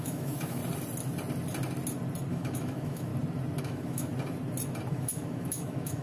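Wooden spatula stirring coconut milk into a spice paste in a non-stick kadai, clicking and scraping irregularly against the pan, with a steady hiss underneath.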